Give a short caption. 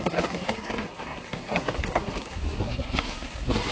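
Mountain bike riding fast down a rough downhill trail: tyres rumbling over dirt and the bike rattling, with wind buffeting the camera microphone and occasional knocks from bumps.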